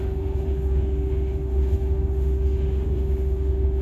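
Steady background hum of a machine or appliance: one held tone over a low rumble, unchanging.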